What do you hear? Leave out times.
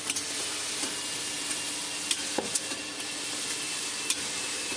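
Band saw cutting machine for jumbo tissue rolls running.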